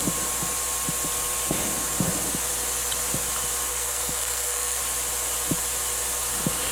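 Steady room hiss with a faint hum, and soft, irregular clicks about once a second from a computer mouse being worked as the schematic is zoomed and scrolled.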